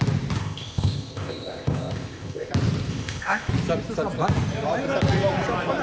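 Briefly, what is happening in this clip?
Basketball bouncing on an indoor court floor during play, with voices calling out among the players.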